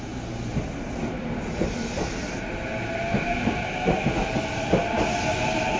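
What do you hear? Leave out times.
JR East E233 series electric train pulling out and accelerating past: its traction motors whine in tones that climb in pitch, over a growing clatter of wheels on the rails.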